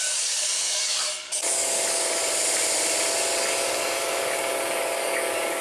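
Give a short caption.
ScotRail Class 320 electric multiple unit running at the platform.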